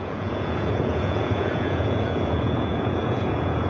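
Steady rushing outdoor noise with a low rumble and a faint, thin high whine running through it.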